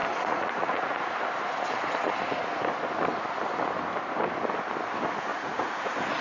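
Road traffic passing close by: a steady rush of car tyre and engine noise, broken by scattered sharp crackles throughout.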